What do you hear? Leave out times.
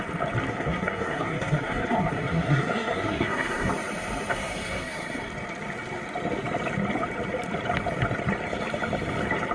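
Underwater ambience picked up through a dive camera's housing: a steady hum and rumble with scattered faint clicks.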